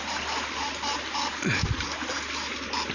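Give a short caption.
Shallow rocky stream running and trickling steadily.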